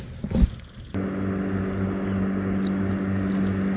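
A motor running steadily at one even pitch with a slight regular pulse, starting suddenly about a second in.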